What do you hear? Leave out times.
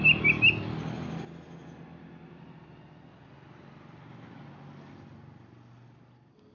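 Sooty-headed bulbul (kutilang) singing.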